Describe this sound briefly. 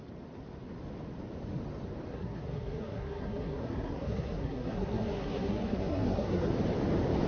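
Ocean surf and wind.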